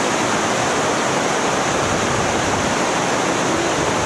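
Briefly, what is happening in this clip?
Mountain stream rushing over rocks and small cascades, a steady, even rush of water.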